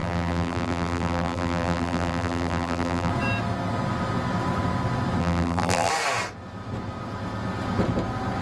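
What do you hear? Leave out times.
ČD class 854 diesel railcar running, heard from the driver's cab: a steady diesel engine drone with wheel and rail noise.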